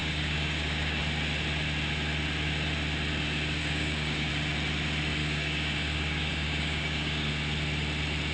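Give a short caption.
Piston engine and propeller of a single-engine light aircraft in flight, heard from inside the cabin: a steady, unchanging drone with a low hum and rushing air noise.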